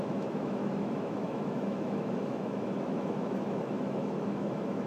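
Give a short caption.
Steady cabin noise inside a Bombardier CRJ-200 regional jet in flight: rushing air and the drone of its two rear-mounted GE CF34 turbofans, with a steady low hum under it.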